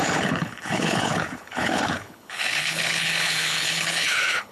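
Toy remote-control excavator's small electric motors and plastic gearbox running: three short runs, then a steadier run of about two seconds with a low hum.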